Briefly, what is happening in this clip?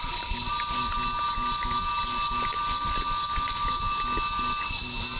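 Chorus of insects.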